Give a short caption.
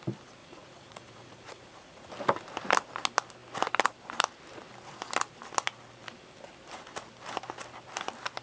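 Folded paper of an origami Venus flytrap crinkling and crackling as its side tabs are pulled and pushed to work the mouth open and shut. The crisp crackles come in irregular clusters, with short pauses between them.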